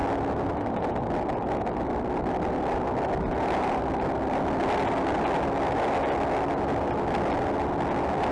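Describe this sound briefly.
Motorcycle engine pulling away and accelerating through the gears.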